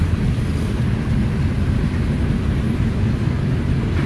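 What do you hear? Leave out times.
A mixed freight train's cars rolling past at trackside: coal hoppers, covered hoppers and tank cars. Steel wheels on the rails make a steady, unbroken low rumble.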